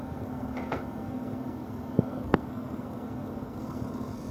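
A steady low hum of background noise with a few short, sharp clicks, the two loudest about two and two and a half seconds in.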